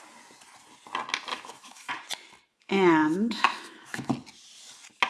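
A deck of tarot cards being taken out of its cardboard box and handled: a few scattered sharp taps and clicks of card stock and cardboard, with soft rustling between them.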